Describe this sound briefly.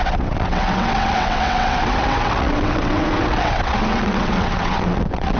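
Nissan S13 drift car's engine revving up and down while the tyres squeal in long, repeated stretches as the car slides, heard from inside the cabin.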